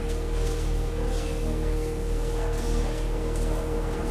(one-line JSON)
{"title": "Vilnius Bus Station, Geležinkelio g., Vilnius, Lithuania - Bus station waiting hall, near an air conditioner unit", "date": "2019-07-19 12:00:00", "description": "A composite recording. Reverberating waiting hall is captured with stereo microphones, and nearby air conditioner hum is captured with dual contact microphones. Recorded with ZOOM H5.", "latitude": "54.67", "longitude": "25.28", "altitude": "140", "timezone": "Europe/Vilnius"}